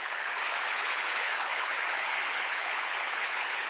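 Audience applauding, a dense steady clapping that holds through and begins to fade only after it.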